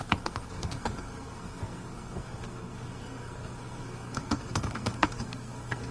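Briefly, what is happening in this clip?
Typing on a computer keyboard.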